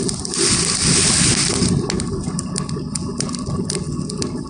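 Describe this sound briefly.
Dry straw burning in a clay cookstove, crackling with many irregular sharp snaps and pops over a steady low background.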